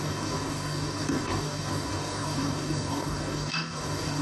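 Ground spices and onion masala frying in oil in a pan, a steady sizzle, with a utensil stirring and striking the pan: two quick clicks a little over a second in, a louder knock about three-quarters of the way through, and another near the end.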